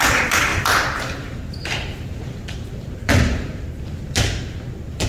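Volleyball being hit and played during a rally in a gym, a series of separate thuds and smacks with the loudest about three and a half seconds in.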